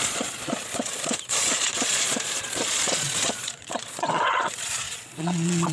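Rustling and light tapping in straw nesting material around a broody hen and her newly hatched chicks. Near the end comes a low, drawn-out hen call, just after a shorter higher-pitched call.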